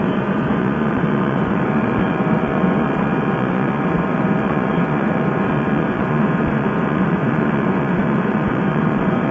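Fresh Breeze Monster two-stroke paramotor engine and propeller running steadily in cruise flight, an even drone with several held tones and no change in speed.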